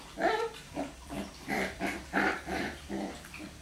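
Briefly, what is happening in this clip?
Small Scottish terriers growling in play over a ball.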